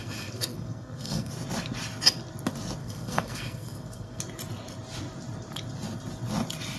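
Kitchen knife slicing raw pork on a wooden cutting board: soft, wet cuts through the meat with scattered light taps of the blade on the board.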